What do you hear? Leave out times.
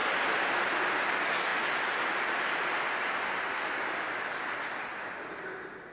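An audience applauding.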